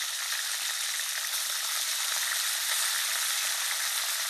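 Chunks of raw buffalo meat frying in hot oil in an iron wok: a loud, steady sizzle full of fine crackles, the meat freshly added to the pan.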